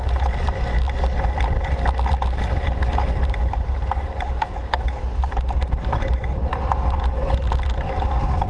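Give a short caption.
Mountain bike ridden fast along a forest trail: steady low wind rumble on the microphone, with tyre noise and small rattles and ticks from the bike over the rough ground.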